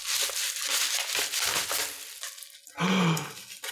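A torn-open paper padded mailer crinkling and rustling as hands pull it apart, in a run of short, irregular crackles.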